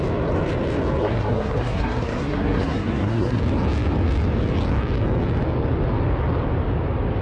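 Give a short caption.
Jet noise of a Navy F-35C Lightning II's Pratt & Whitney F135 afterburning turbofan as the fighter makes a pass over the beach.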